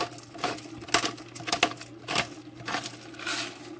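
Hand-held pepper grinder being twisted over the pot, grinding peppercorns with a run of short crunching clicks, about two a second.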